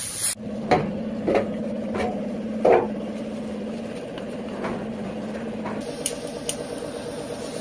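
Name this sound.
spray gun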